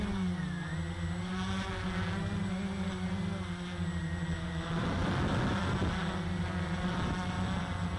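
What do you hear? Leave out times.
Walkera QR X350 quadcopter's four brushless motors and propellers whirring steadily, heard from the onboard camera.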